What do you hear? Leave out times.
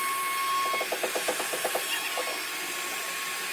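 CNC router spindle carving a decorative relief into a wood panel: a steady high whine and hiss of the cutter in the wood, with a few sharp clicks and short rattling patches.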